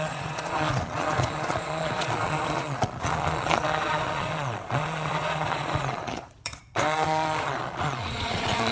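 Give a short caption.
Immersion (stick) blender running in a pot of cooked carrot soup, puréeing the chunks into a smooth purée, its motor pitch wavering as it churns.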